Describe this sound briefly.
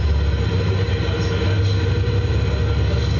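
Nova Bus LFS city bus running along the street, heard from inside the cabin: a loud, steady low drone of engine and road noise.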